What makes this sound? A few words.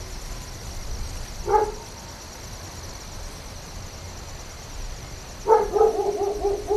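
dog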